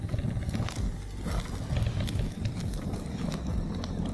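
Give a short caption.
Wood fire burning in an open pit, crackling with scattered sharp pops and snaps over a steady hiss.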